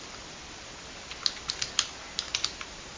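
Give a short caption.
Typing on a computer keyboard.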